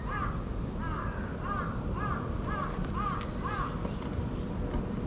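A crow cawing in a quick run of about eight short calls, roughly two a second, stopping about three and a half seconds in, over a steady low background rumble.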